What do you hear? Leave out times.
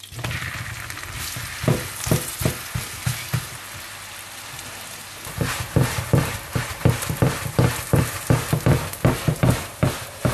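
A few light clinks of utensils.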